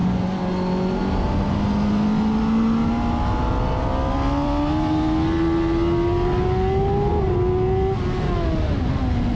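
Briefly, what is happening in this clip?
Sport motorcycle engine heard onboard while riding a lap, its note rising and falling with the throttle.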